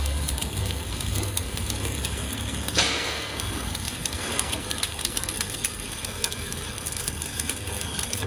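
A power tool working the steel of a truck chassis frame: a steady, crackling noise with a brief louder surge about three seconds in, cutting off sharply near the end.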